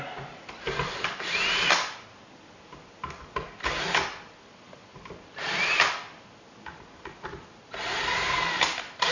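Cordless drill/driver working the screws on a ceiling fan's motor housing, in about five short bursts with pauses between. The motor whine climbs in pitch as a burst starts, and the longest burst runs about a second, two-thirds of the way in.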